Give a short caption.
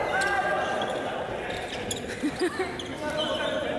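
Several players calling out and chatting across a reverberant gym hall, with a volleyball being struck and bouncing on the hardwood floor now and then.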